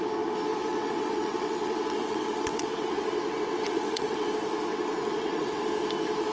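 A steady mechanical hum with a faint thin whine, unchanging throughout. A few light clicks sound over it, two around a third of the way in and two more past the middle, as the wooden ring is handled.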